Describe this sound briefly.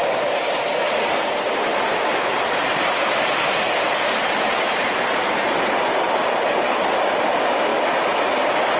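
Electric-hauled express passenger train of LHB coaches passing close by at speed over a bridge: a loud, steady rush and rumble of wheels on rail.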